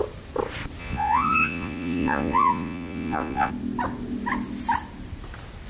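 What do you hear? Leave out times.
Kittens mewing over and over.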